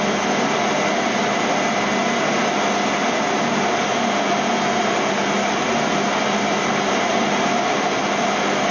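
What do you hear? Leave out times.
Vacuum cleaner running steadily: a constant rush of air with a steady whine over it, unchanging in pitch and loudness.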